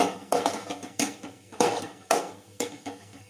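A steel spoon scraping and knocking against an aluminium kadai while stirring cashew nuts in ghee, about two or three strokes a second, each with a brief metallic ring.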